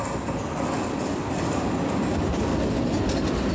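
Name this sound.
passenger train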